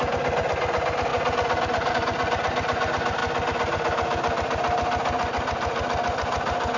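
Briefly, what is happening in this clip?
Single-cylinder diesel engine of a Kubota RT 140 DI walk-behind tractor running steadily under load as it pulls a plough through dry soil.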